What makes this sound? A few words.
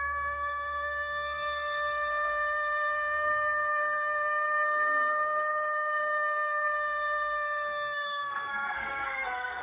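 rooster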